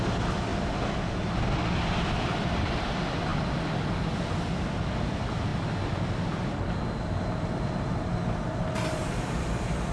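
Steady low mechanical drone of dairy barn machinery, with a faint thin whine joining for a moment about seven and a half seconds in.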